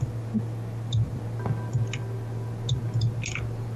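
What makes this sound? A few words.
computer clicks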